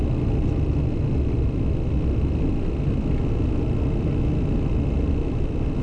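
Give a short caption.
Steady cabin noise of a Beechcraft King Air 200's twin turboprop engines on final approach: a constant deep rumble with a steady high whine over it.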